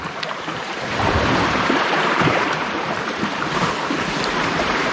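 Sea waves washing against the shore rocks, a noisy rush that swells about a second in and holds.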